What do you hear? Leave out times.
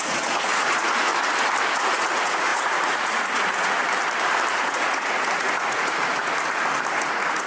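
Crowd applauding in a large stone hall.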